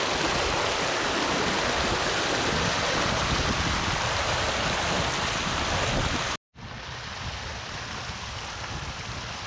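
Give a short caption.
Fast, shallow mountain stream rushing over rocks: a loud, steady rush of water with a low rumble.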